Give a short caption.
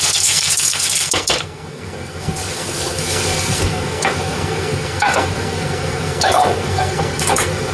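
Clams steaming in white wine in a stainless pot on a gas burner.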